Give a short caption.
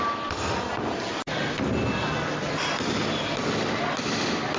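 Heavy meat cleaver chopping through mutton ribs on a round wooden chopping block.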